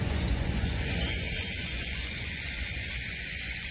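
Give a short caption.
Freight train wagons rolling past on the rails with a steady low rumble.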